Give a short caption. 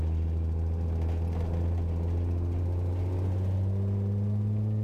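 Humber Pig's Rolls-Royce B60 straight-six petrol engine running on a test run. Its speed changes a few times.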